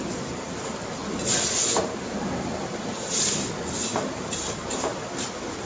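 Hand mixing flour with tomato purée into dough in a stainless steel bowl: soft scraping and rustling over a steady hiss, with two louder swishes about one and a half and three and a half seconds in.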